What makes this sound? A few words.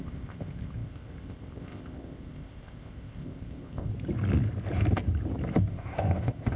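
wind and water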